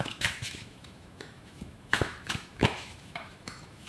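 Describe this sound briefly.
A deck of oracle cards being shuffled by hand, a run of sharp, irregular clicks of cards knocking together.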